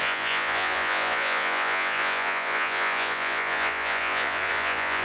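Audience applauding, the clapping building quickly at the start and then holding steady.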